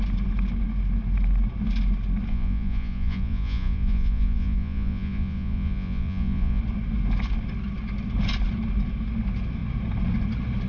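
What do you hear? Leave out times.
A vehicle's engine and tyre rumble heard from inside the cab while driving uphill on a mountain road, steady and low, with a few short knocks or rattles now and then.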